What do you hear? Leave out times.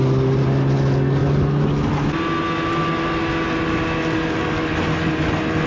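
Snowmobile engine running steadily at travelling speed.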